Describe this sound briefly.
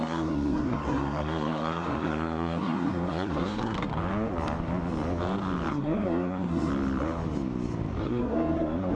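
Kawasaki KX250F four-stroke motocross bike engine at race pace, its pitch climbing and dropping again and again as the throttle is worked through the corners and gears, with wind rush over a helmet-mounted camera.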